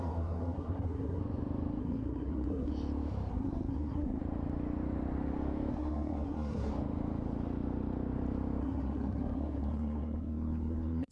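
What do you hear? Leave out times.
Motorcycle engine running under way, its pitch rising slowly and steadily, with dense wind and road noise.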